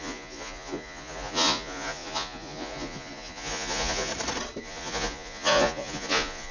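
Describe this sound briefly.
Traxxas TRX-4M micro RC crawler climbing a foam rock course: a faint steady whine from its small motor and gears, with tyres scrabbling on the rock and a few sharp knocks as it bumps over ledges.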